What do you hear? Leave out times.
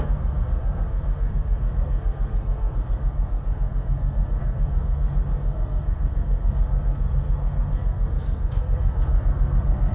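Fishing vessel's diesel engine running under way, a steady low pulsing thump.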